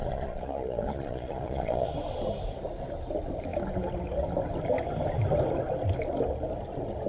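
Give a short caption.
Underwater sound heard through a camera housing: a steady muffled rush of water.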